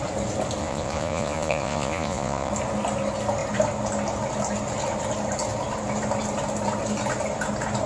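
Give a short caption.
Hot spring water pouring steadily from a metal spout into a full wooden bathtub, splashing on the surface, with a few louder splashes now and then.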